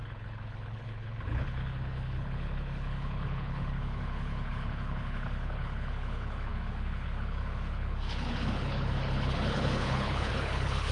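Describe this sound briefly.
Kubota compact tractor's diesel engine running steadily while its front loader scoops crushed stone from a pile.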